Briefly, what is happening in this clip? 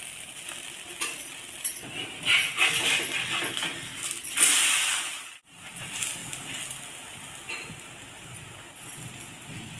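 Metal utensil scraping and clinking on a black iron tawa in repeated bursts while a paratha fries in oil, over a steady low sizzle.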